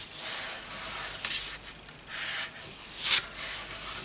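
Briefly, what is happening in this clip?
Hands rubbing and pressing a card panel down onto its card base.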